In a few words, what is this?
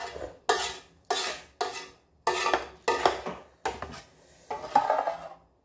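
pot and utensil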